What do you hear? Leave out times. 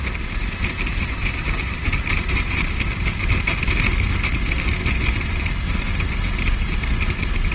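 Motorcycle riding at steady road speed, heard from the rider's seat of a Suzuki V-Strom: the bike's engine and heavy wind rumble on the action-camera microphone.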